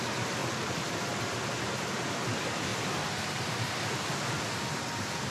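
Mountain stream pouring down a small rocky waterfall: a steady, even rush of water.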